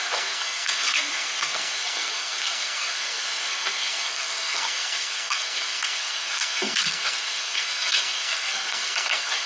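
Sharp clicks and knocks, about eight scattered through, the loudest a little past six and a half seconds in, as wooden sectional poles are handled and their sections fitted together. A steady hiss runs underneath.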